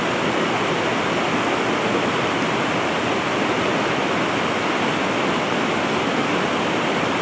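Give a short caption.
River water rushing steadily over rocks.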